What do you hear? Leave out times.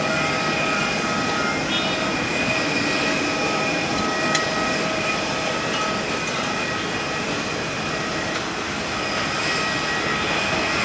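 Jet engines of an Airbus A320neo running.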